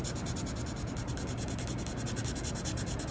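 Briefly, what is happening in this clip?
Graphite pencil shading back and forth on paper, a steady scratching as a dark area is filled in.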